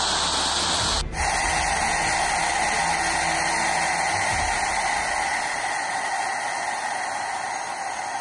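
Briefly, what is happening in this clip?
Electric 'turbine' of an RC pulling tractor, electric motors on 4S power in a turbine can, running with a steady jet-like whooshing hiss over a low rumble.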